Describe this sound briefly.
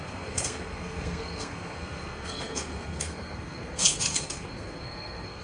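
Sharp metallic clinks and taps of a screwdriver and loose engine parts knocking against a stripped scooter engine's steel studs and cylinder, in scattered bursts.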